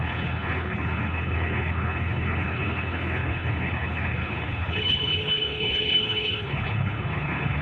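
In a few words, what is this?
car horn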